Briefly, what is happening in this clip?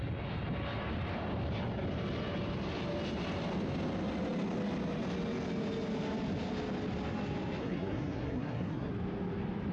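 Boeing 777F freighter's twin GE90 turbofans going by on arrival.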